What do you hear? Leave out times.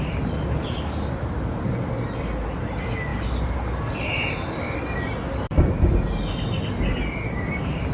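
Several small birds chirping and trilling over a steady low background rumble.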